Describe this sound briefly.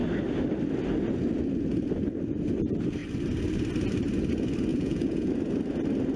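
A 9 hp racing kart engine running hard through a lap.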